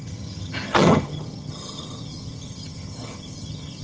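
A single sharp bang about a second in that dies away quickly, over a faint steady low hum.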